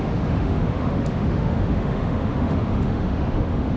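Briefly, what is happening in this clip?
Steady roar of a tall alpine waterfall close by, with wind buffeting the microphone and a few faint clicks.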